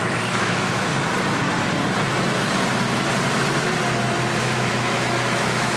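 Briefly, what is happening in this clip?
Several big diesel engines of vintage crawler bulldozers and motor scrapers working together under load: a loud, steady drone whose engine notes rise and fall.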